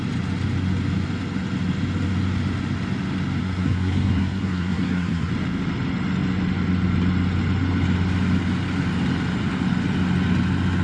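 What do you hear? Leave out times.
Kubota M6040SU tractor's four-cylinder diesel engine running steadily as it tows a loaded trailer.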